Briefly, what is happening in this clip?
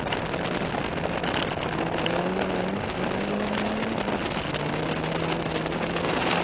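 Mitsubishi Lancer Evolution VII's turbocharged four-cylinder engine driven hard at racing pace, its revs climbing in steps through the gears, under heavy wind rush on the outside-mounted microphone.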